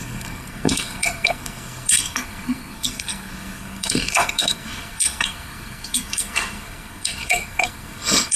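Irregular light clicks and clinks of laboratory glassware being handled while ethanol is added to a test tube, some with a brief high glassy ring.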